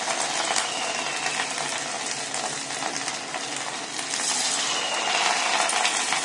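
Batter-coated cauliflower pieces deep-frying in hot oil: a steady sizzle with a few faint ticks, growing slightly louder about halfway through.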